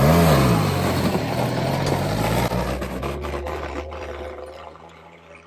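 Vintage off-road 4x4's engine revving up once, then running steadily as the vehicle drives away, fading gradually over the last few seconds.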